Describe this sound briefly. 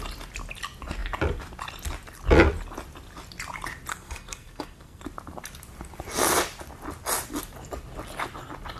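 Close-up eating of bakso meatball soup: chewing and slurping, with scattered clicks of a metal spoon and fork in the bowl and several louder slurps or bites spread through.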